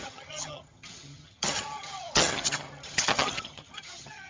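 Battle gunfire from rifles and revolvers: scattered single shots, the loudest a little over two seconds in and a quick cluster of them about three seconds in. Men are shouting between the shots.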